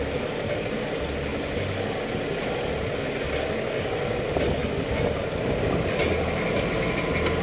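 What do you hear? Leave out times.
Compact tractor engine running steadily as it pulls a loaded trailer over rough ground.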